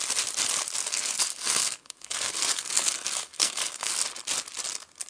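Clear plastic bag crinkling as a coiled USB cable is handled inside it, in irregular bursts with brief pauses.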